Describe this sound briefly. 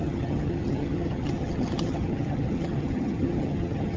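Steady cabin rumble of an Airbus A320neo with CFM LEAP-1A engines, heard from a front window seat: engine and airflow noise at an even level with a faint steady hum.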